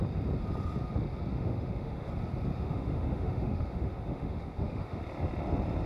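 Wind buffeting the microphone of a moving motorcycle, mixed with motorcycle engine noise, loud and mostly low and steady.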